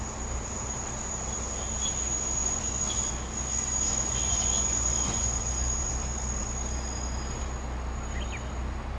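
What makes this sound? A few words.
insect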